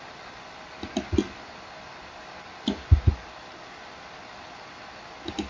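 A few faint clicks from a computer mouse and keyboard, in three short clusters: about a second in, about three seconds in, and near the end. Between them it is near silence.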